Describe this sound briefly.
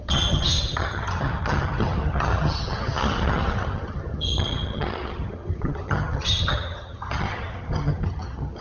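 Table tennis ball clicking off rubber-faced paddles and bouncing on the table during a rally, in quick, irregular knocks.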